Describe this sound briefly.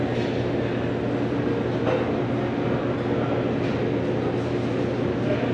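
Steady indoor machinery hum of a store, several constant low tones under an even hiss, with a few faint clicks.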